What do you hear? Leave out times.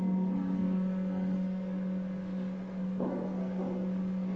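A single low note held steadily and quietly in a contemporary chamber piece for clarinet, violin and harp. It follows a loud plucked chord and carries on unbroken.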